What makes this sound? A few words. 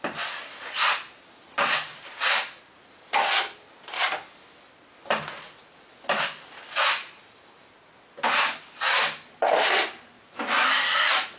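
drywall knife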